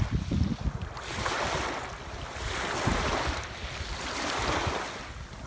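Small waves washing in and breaking at the water's edge, swelling and ebbing every second or two, with wind buffeting the microphone.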